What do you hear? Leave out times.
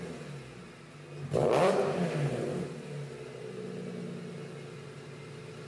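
BMW E46 M3's S54 straight-six, breathing through aftermarket Agency Power headers and muffler, idling and free-revved in five blips that each rise and fall back to idle: one.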